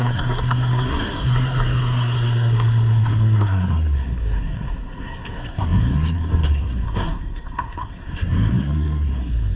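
Stock car's engine heard from inside the cockpit, holding a steady drone, then dropping in pitch about three and a half seconds in as the throttle is lifted and the car slows. Two short blips of the throttle follow, about five and a half and eight and a half seconds in, with light rattles and clicks from the car's interior.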